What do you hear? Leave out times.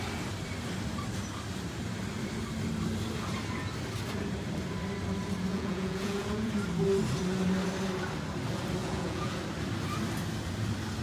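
Norfolk Southern coal hopper cars rolling past: a steady rumble of steel wheels on rail.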